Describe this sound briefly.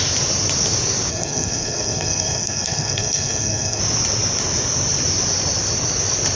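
Steady high-pitched insect chorus, with scattered sharp crackles and pops from a burning wood campfire.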